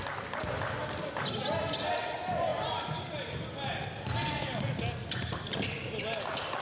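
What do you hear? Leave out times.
Live sound of an indoor basketball game: a basketball bouncing on the hardwood floor, with players' and spectators' shouts and chatter echoing in a large gym.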